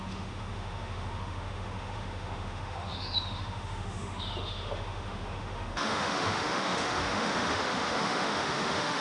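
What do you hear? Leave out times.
An electric narrowboat's drive hums steadily as the boat cruises.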